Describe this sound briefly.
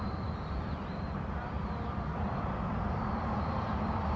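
Train approaching along the line.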